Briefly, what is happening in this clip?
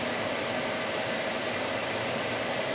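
Drum sander running steadily, with scratchy rasping when a small intarsia wood piece is pressed against the narrow sanding drum to shape it.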